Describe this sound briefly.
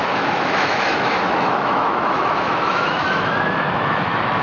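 Jet airliner engines running: a steady rushing noise.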